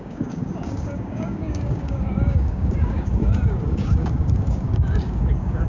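Passers-by talking, with a steady run of footsteps on a paved path.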